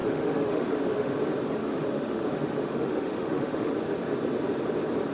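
Propane forge burner running with a steady rushing noise of flame in the firebox, fed at about 2 psi while its air-fuel mixture is tuned toward an even burn.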